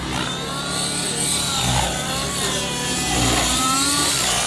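Nitro-powered RC model helicopter's engine and rotor whining in flight, the pitch gliding up and down as it manoeuvres.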